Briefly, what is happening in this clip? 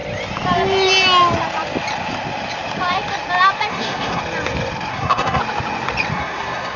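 Children's high-pitched voices calling out in short bursts, with a steady whine running underneath.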